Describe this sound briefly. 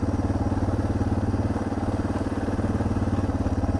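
Suzuki DR650's single-cylinder engine running at steady revs while the bike is ridden.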